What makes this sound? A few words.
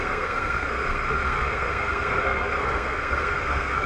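ATV engine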